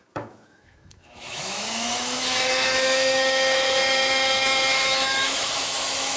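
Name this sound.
router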